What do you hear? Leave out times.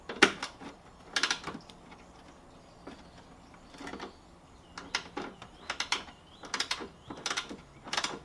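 Irregular clicks, taps and knocks of a hand tool working on the mounting nuts of a BMW E46 M3 taillight from inside the trunk, as the new light is tightened into place. The clicks come in short, scattered clusters.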